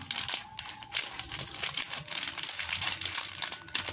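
A plastic bag of cocoa powder crinkling and rustling as a spoon scoops powder out of it.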